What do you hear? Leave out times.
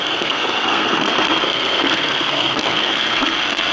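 Small electric RC car driving over a tiled floor, heard from a microphone on board: a steady crackling rattle full of small clicks, with a faint motor tone that shifts in pitch now and then.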